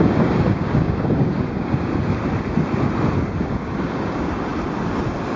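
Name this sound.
river rapids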